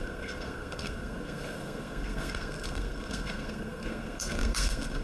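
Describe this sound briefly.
Small metal clicks and taps from fitting a spring bar between a steel watch case's lugs and the bracelet end link.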